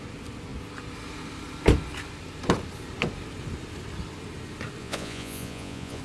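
Car door being worked: a heavy door clunk about one and a half seconds in, then a few lighter clicks and knocks, over the steady hum of the running car.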